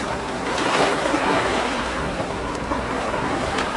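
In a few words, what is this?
ship wake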